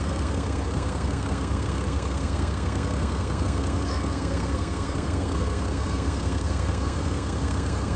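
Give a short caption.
Heavy diesel engines of a Komatsu excavator and a D53P crawler bulldozer running steadily with a low rumble.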